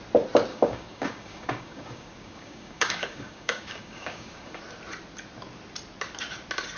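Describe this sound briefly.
Metal spoon clinking and scraping against a small dish or container in irregular, scattered clicks and short scrapes.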